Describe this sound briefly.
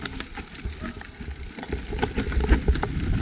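Evil Insurgent full-suspension mountain bike riding fast down a dirt trail. The tyres rumble over the ground, and the bike keeps rattling and knocking over the bumps, louder and quieter as the terrain changes.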